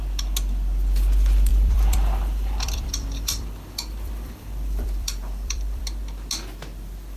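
Hex key clicking and tapping against the metal handlebar screws as it is fitted and turned, in sharp irregular clicks, with hands rustling on the bike's frame about one to two seconds in. A steady low hum runs underneath.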